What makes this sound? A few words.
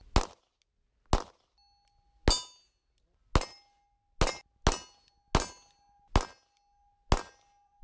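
pistol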